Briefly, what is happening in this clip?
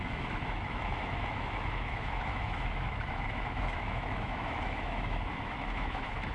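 Steady wind rush on the camera microphone mixed with tyres rolling over packed snow as an e-bike rides along a groomed snow trail. A thin, steady whine runs through it.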